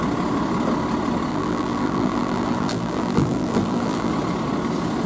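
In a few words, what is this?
fire engine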